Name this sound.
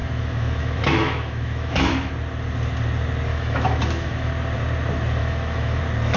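excavator engine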